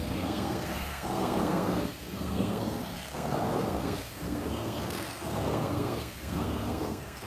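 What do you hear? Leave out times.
Hot-water carpet extraction wand running over carpet: a steady rushing hiss of spray and suction.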